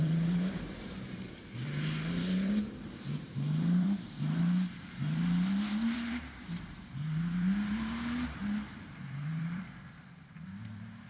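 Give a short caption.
Mercedes-Benz OM603 straight-six diesel engine of an off-road buggy under hard throttle. It runs at high revs, its pitch climbing and falling back a few times.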